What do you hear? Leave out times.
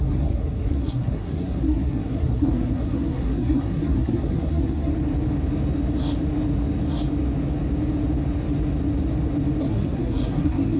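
Locomotive running light at line speed, heard from inside its cab: a steady hum over the low rumble of wheels on rail, with a few faint short high ticks.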